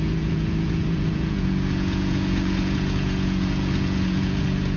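Motorcycle engine running steadily under way. Its hum steps up a little in pitch about one and a half seconds in, then holds.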